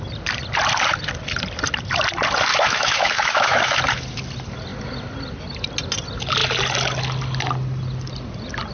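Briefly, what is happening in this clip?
Shallow river water splashing and trickling as it is stirred by hand, in four bursts with quieter lapping between them.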